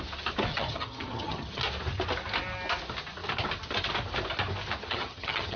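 Garut sheep pulling at and chewing hand-held bundles of fresh grass: rustling leaves and many irregular clicks and knocks, with a short low call twice.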